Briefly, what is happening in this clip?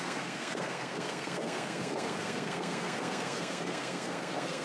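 Wind buffeting the microphone over the rush of water as fast center-console boats plane past on outboard engines, throwing wakes.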